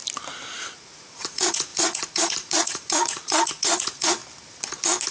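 Hand-held pressure/vacuum pump gun squeezed over and over to pressurize a chainsaw fuel tank for a leak test, a steady run of quick strokes several a second starting about one and a half seconds in. A faint short hiss comes before the pumping starts.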